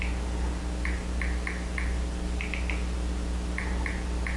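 Smartphone touch-keyboard key sounds: about a dozen short, high blips in irregular runs as keys are tapped, over a steady low hum.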